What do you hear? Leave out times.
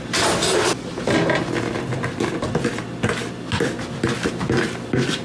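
A spoon scraping and knocking against a plastic mixing bowl as thick chocolate cake batter is emptied into a metal tube pan.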